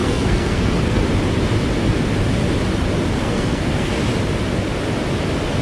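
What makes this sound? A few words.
ocean waves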